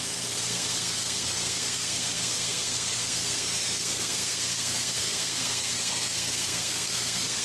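Onions, diced bacon and minced garlic sizzling steadily in oil in a frying pan, with carrots frying in a second pan, over a low steady hum.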